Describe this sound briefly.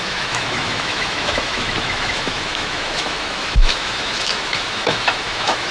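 Rain falling steadily, with scattered drips and taps.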